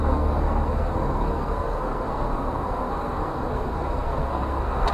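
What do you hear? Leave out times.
Engine and road noise of a moving car, picked up from inside the cabin by a dashcam: a steady low rumble with hiss and a faint steady tone.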